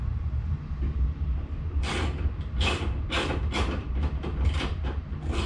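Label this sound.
hand tool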